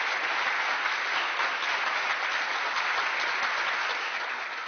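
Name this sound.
applause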